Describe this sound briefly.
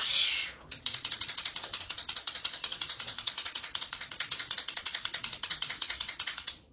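Twist-up colouring stick being twisted.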